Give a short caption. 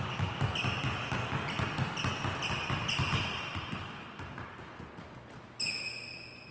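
Basketball dribbled rapidly on a hardwood gym floor, with quick running footsteps and short sneaker squeaks.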